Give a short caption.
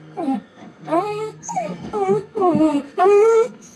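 Jack Russell terrier whining and yipping repeatedly, in high calls that bend up and down in pitch.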